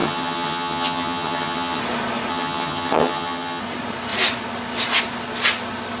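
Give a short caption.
Hand-handling noises of small parts on a fireplace flame motor: sharp clicks as a plastic coupling is pushed onto the motor shaft and pinned.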